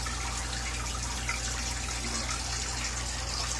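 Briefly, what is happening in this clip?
Aquarium water circulating: a steady trickle and splash of water, as from the tank's filter, over a constant low hum.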